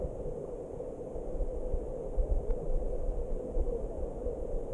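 Muffled rush and rumble of a stream's current heard through an underwater camera: a steady, low, dull noise with no distinct events.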